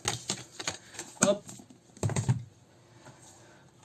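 Pages of a thick comic book being leafed through and handled: a quick run of short crisp page flicks and rustles, dying down about two and a half seconds in.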